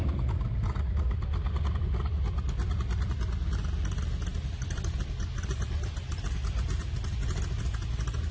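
Open-engine hot rod's motor idling with a fast, even pulsing exhaust over a deep rumble.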